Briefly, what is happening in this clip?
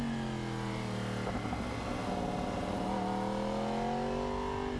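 2022 Yamaha R1's crossplane inline-four running through a raw SC-Project exhaust under way, its revs climbing and falling again and again as the bike accelerates and slows.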